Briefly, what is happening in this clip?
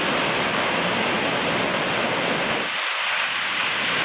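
A 17-metre waterfall plunging into a rocky pool, a steady full rushing of falling water. Its low rumble drops away for a moment a few times.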